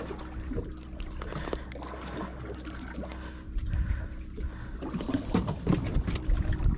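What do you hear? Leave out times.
Fishing boat's engine running with a steady hum.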